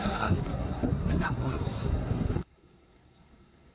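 Strong wind buffeting the microphone, with a voice heard briefly through it. The wind cuts off abruptly about two and a half seconds in, leaving only a low hiss.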